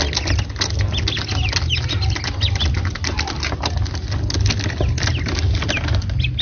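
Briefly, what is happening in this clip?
Ducklings peeping now and then while they feed, with a busy patter of quick clicks from bills pecking and dabbling at the dish and small feet on the plastic mesh floor.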